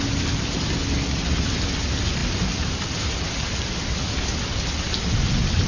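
Steady rain ambience: rain falling on a surface as an even hiss, with a low rumble underneath. A faint held hum fades out about a second in.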